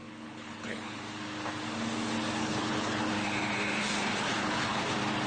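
Motor vehicle engine hum with road noise, growing steadily louder over about five seconds and cutting off suddenly near the end.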